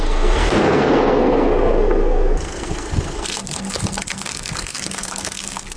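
An inflatable plastic toy hammer bursts under a car tyre with a sharp bang about a second in, over a low engine hum, then a rush of noise that dies away. After a sudden cut, a car tyre rolls over a row of plastic M&M-figure toys with a run of cracks and crackles.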